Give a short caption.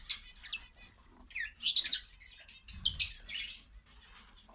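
Quail feeding on leafy greens and grain.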